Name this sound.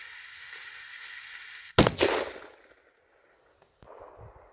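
firecracker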